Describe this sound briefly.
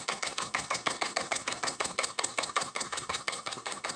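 Model open-crank four-stroke engine, 24 mm bore and stroke, running with a rapid, even beat of sharp clicks.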